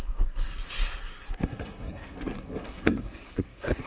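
Running footsteps on a hard floor, with knocks and thumps from gear and the body-worn camera being jostled. A low rumble fills the first second.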